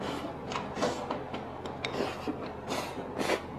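Eating sounds of a mouthful of stir-fried pork intestines with pickled cabbage and bamboo shoots being chewed close to the microphone: an irregular run of short soft chewing noises.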